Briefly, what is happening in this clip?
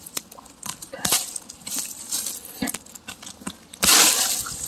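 Dry pine needles, leaf litter and soil crackling and rustling as a gloved hand scrapes and digs around a pine mushroom to lift it out.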